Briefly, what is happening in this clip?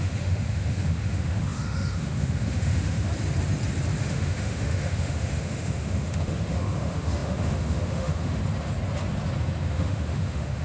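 Funfair ambience: a steady low machine rumble under scattered crowd voices, with a few brief high arched tones.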